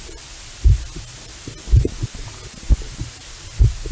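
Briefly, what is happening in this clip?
Human heartbeat picked up through an analogue stethoscope's chest piece by a lavalier microphone pushed into its rubber tubing.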